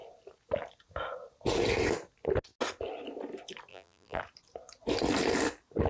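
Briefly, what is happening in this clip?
Close-up eating sounds of seafood ramyeon: loud slurps of noodles and broth from a wooden spoon, repeated with pauses, and wet chewing in between.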